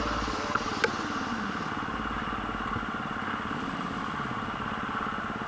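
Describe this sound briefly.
Enduro motorcycle engine running while riding off-road, the engine note swelling and easing.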